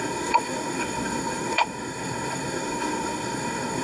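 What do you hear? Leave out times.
Light clinks and taps of a paintbrush against a clear glass globe as white paint is brushed onto its inside, each with a short glassy ring.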